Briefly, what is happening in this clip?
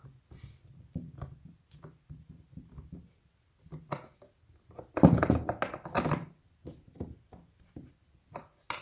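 Irregular knocks, clicks and clatter of a skateboard being assembled by hand: a skate tool working the axle nut of a wheel on the truck, and wheels, tools and parts being set down and picked up on the table.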